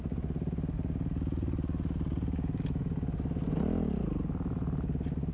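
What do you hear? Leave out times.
Dirt bike engine heard close up on a helmet-mounted camera while riding a wooded trail, revving up and falling back again and again over a steady rumble.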